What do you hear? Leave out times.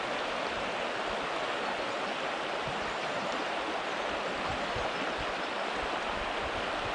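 River water rushing over and around rocks in fast, foaming rapids: a steady, full rushing noise.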